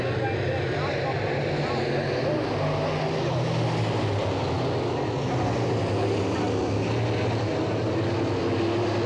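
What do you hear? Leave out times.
A pack of dirt late model race cars with 602 crate V8 engines running at racing speed around a clay oval, a loud steady blend of many engines.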